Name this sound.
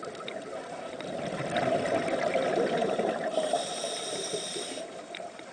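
scuba breathing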